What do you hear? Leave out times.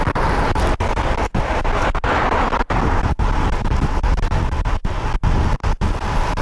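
Wind rushing over a helmet-mounted action camera's microphone on a moving road bike: a steady low rumble broken by many brief dropouts.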